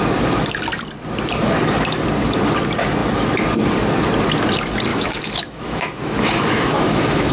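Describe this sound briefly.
Watery molasses mixture being stirred and scooped in a bowl with a stainless steel measuring cup: liquid sloshing and dripping, with sharp clicks of the cup against the bowl, in runs broken by a few brief pauses.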